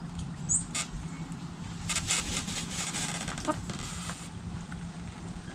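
Chickens scratching and dust bathing in dry dirt: scattered scrapes and flicks of soil, with a dense run of scratching about two seconds in that lasts about two seconds, over a low steady hum.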